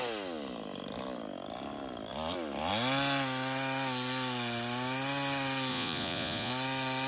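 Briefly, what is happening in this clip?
Petrol chainsaw cutting through tree branches.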